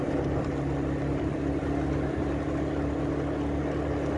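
Motorcycle engine running at a steady cruising speed, heard from the rider's seat as an even hum with road noise.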